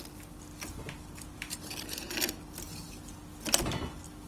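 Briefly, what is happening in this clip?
Hand-lever METZ shrinker-stretcher with its shrinking jaws working a 1 mm mild steel flange.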